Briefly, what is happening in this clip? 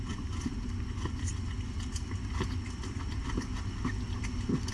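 Mother cat purring steadily while nursing her newborn kittens, a low continuous rumble, with faint scattered clicks over it.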